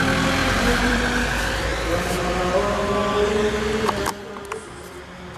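A motor vehicle passing close by, a low rumble and rushing noise that swells and then fades, cut off abruptly about four seconds in; a few sharp clicks follow near the end.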